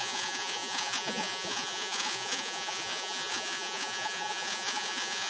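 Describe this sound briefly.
Electric hair clipper running steadily through a head shave, a continuous motor buzz with a steady high whine.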